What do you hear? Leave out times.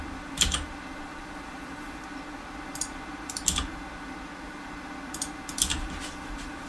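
Computer keyboard keys and mouse buttons clicking at irregular intervals, about a dozen separate clicks, over a steady low hum.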